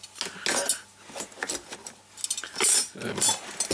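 Metal earth-ground test stakes clinking and clanking against each other as they are handled and laid into their carrying case, with a loudest clank about three seconds in.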